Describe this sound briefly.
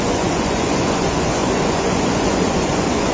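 Mountain river rushing over a low rock ledge in a wide cascade: a steady, even rush of falling and churning water.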